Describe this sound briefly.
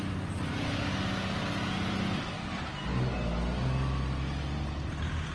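Kenworth T800 tractor-trailer's diesel engine labouring up a steep curve under a heavy load.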